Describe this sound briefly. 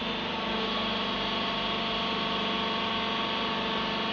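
Stationary rockbreaker boom system's hydraulics running steadily as the boom moves, a constant machine drone with a few steady tones in it. A handful of brief knocks sound over it.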